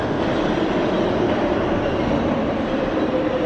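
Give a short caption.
R188 subway train on the 7 line entering an underground station.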